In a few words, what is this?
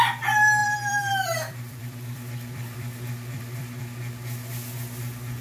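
rooster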